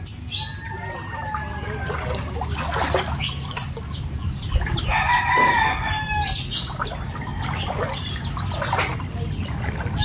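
A rooster crowing, its longest crow about five seconds in, with shorter calls and brief high chirps around it.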